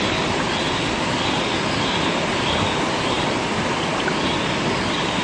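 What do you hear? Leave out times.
Fast, shallow river water rushing steadily over rocks.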